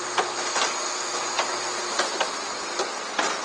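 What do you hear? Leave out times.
Truck driving slowly, its engine humming steadily under a hiss, with frequent irregular clicks and rattles from the cab and body.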